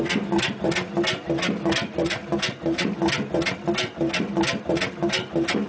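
Cooper-Bessemer GAW stationary diesel engine running steadily, a regular beat of sharp strokes about three a second.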